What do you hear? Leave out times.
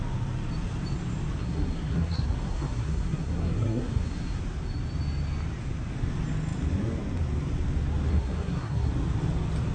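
Busy road traffic passing close by.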